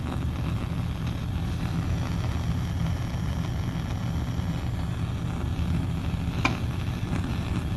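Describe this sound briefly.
Bunsen burner flame burning with a steady low rumble.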